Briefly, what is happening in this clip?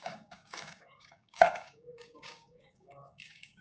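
Kitchen knife slicing fresh green chillies on a wooden chopping board: an irregular run of crisp cuts and taps.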